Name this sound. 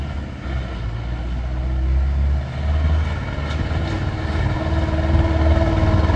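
tractor engine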